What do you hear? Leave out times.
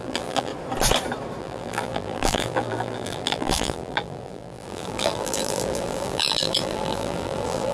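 Spring-loaded automatic center punch snapping against a tin can.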